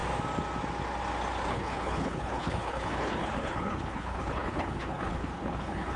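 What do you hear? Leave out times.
Heavy military truck diesel engines running steadily.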